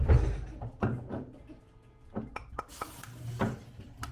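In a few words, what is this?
kitchen tap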